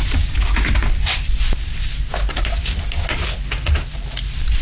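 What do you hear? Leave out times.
Plastic marble run track pieces being handled and fitted together.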